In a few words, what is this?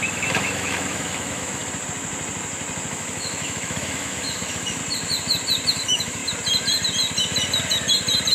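vehicle engine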